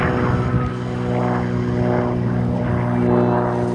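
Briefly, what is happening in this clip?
A radio-controlled model glider's motor and propeller running in flight just after takeoff, a steady drone holding one pitch.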